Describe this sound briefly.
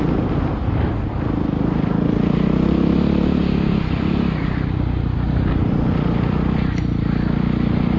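Enduro dirt bike engine running hard along a dirt track, its pitch rising and falling as the throttle is opened and closed.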